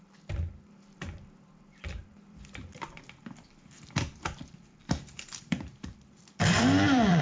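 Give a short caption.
Kitchen knife cutting pineapple on a plastic cutting board: runs of sharp taps as each slice goes through.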